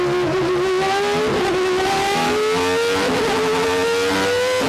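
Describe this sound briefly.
The Renault Espace F1's Renault RS5 Formula 1 V10 engine at full acceleration, its pitch climbing through the revs and falling back at each upshift, again and again.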